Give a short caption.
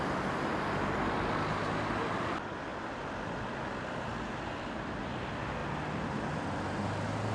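Steady city street traffic: cars and buses passing.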